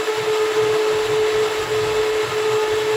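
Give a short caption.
Steady hum of a running machine, with a constant mid-pitched whine over a rushing noise that does not change.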